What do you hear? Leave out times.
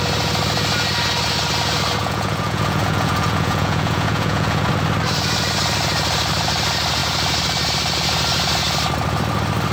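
Homemade engine-driven circular sawmill ripping waru (sea hibiscus) timber.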